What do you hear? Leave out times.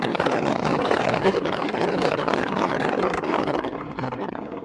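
Wind rush on the camera microphone and the running noise of a Honda ST1300 motorcycle at speed on a winding road.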